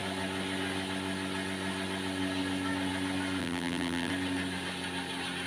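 Homemade cotton candy machine running while floss is spun onto a stick: a steady hum from the spinning head over an even hiss, holding level throughout.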